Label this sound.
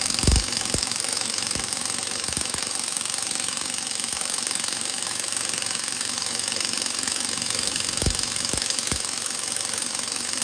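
impact wrench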